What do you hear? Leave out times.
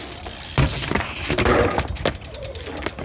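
A BMX bike on paving stones.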